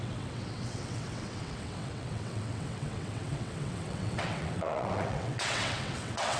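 Heavy battle ropes slamming on a tiled gym floor in a steady rhythm, four sharp slaps about three-quarters of a second apart starting about four and a half seconds in, each trailing off in the room's echo.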